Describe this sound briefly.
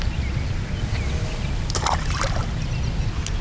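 A low, steady outdoor rumble with faint handling sounds of a fishing rod and spinning reel.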